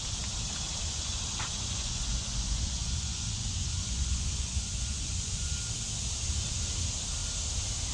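Summer woodland ambience: a steady low rumble of wind and handling on the microphone, under a faint, even high hum of insects.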